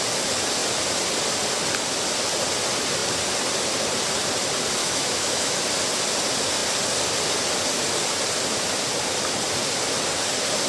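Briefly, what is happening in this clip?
Small waterfall pouring over a stone ledge into a pool: a steady, even rush and splash of falling water.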